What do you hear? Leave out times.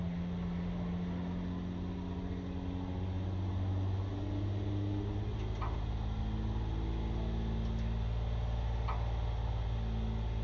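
Race car engine heard from inside the stripped-out cockpit, running hard around an oval.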